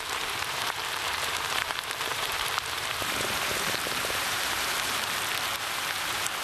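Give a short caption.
Bacon, garlic and vegetables sizzling in a foil-lined pan, a steady frying hiss.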